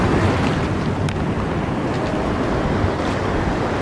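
Small sea waves washing in over a sandy beach in a steady rush, with wind rumbling on the microphone.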